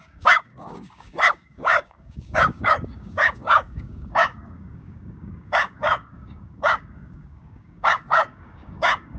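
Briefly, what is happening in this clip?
Small dachshund barking at a horse across the fence.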